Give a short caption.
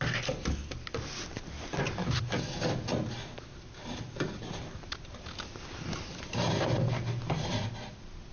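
Handling noise from a hand rubbing and knocking against the plastic and metal parts inside an opened washing machine, with scattered clicks.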